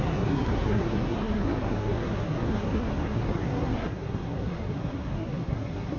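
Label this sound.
ocean waves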